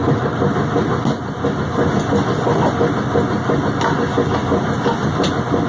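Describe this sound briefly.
Rustling and handling noise from a cardboard shipping box being rummaged through, with scattered light knocks and clicks.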